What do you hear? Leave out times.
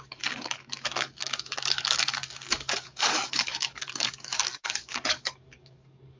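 A cardboard trading-card box and a card-pack wrapper being torn open and handled with gloved hands.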